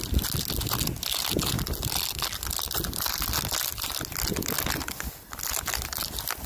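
Empty plastic nut packets crinkling and crumpling in a hand: a run of irregular crackles.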